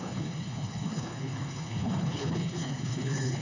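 Murmur of many people talking at once in a large chamber, with no single voice standing out and a few louder moments about halfway through.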